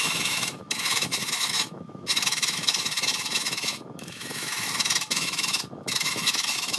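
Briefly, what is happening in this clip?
A bowl gouge cutting the inside of a spinning maple burl bowl on a wood lathe, a steady hissing, rasping shear of shavings.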